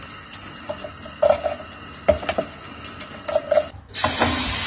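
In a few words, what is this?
frying pan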